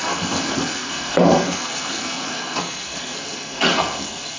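Wooden spoon stirring milk into mashed potato in a saucepan, over the steady sizzle of a pan bubbling on high heat. A loud sharp knock comes about one and a half seconds in, and a smaller one near the end.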